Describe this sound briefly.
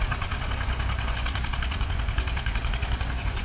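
Vintage tractors plowing: a Case steam traction engine and a gas tractor pulling plows under load, their engines running steadily with a fast, even beat.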